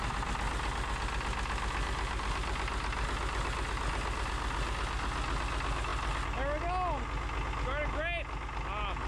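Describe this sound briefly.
Farmall 560's diesel engine started cold after its glow plugs have been run.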